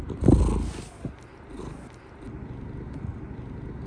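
Domestic cat purring right against the microphone, a steady close low rumble. About half a second in there is one loud bump as the cat knocks against the phone.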